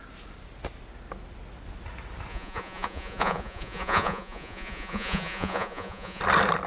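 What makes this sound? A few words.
paintball marker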